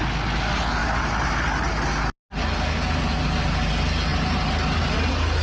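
Engine of a portable drum concrete mixer running steadily with a deep low drone. The sound cuts out for a moment about two seconds in, and the low drone is heavier after that.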